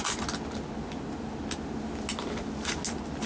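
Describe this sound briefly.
A handful of light clicks and soft rustling as the contents of a handbag are sorted by hand: coins clinking and paper receipts shuffled.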